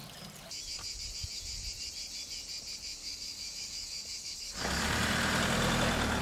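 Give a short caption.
Outdoor sound across several short clips.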